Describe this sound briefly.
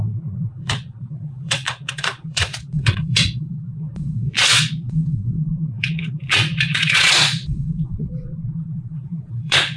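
Small magnetic balls clicking and snapping together as rows and sheets of them are handled and set onto a model: sharp single clicks and short rattling clatters at irregular moments, over a low steady hum.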